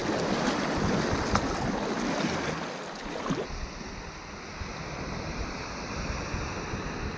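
Kayak paddle strokes splashing and water washing against the hull, then, after a cut about three and a half seconds in, wind buffeting the microphone.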